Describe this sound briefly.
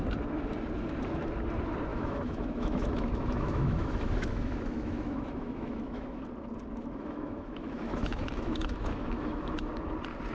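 Mountain bike descending rough dirt singletrack, heard from a rider-mounted GoPro. Steady wind rush and rumble on the microphone, with the tyres crunching over dirt and rock.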